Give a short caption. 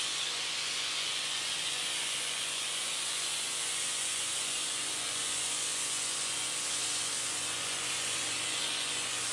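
Electric pressure washer running with a foam cannon attachment, spraying snow foam onto a car: a loud, steady hiss of the spray over the washer's steady motor hum.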